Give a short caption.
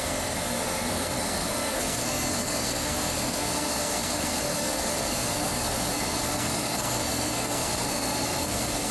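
Steady drone of a supermarket refrigeration rack's compressors running, with the hiss of an oxy-fuel torch's rosebud flame heating a valve body for brazing.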